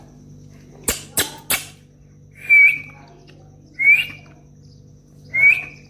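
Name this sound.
parrot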